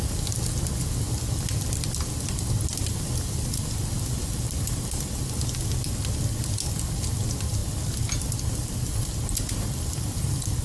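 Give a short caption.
Wood fire burning in a fireplace: a steady low rumble with frequent sharp crackles and spits from the burning logs.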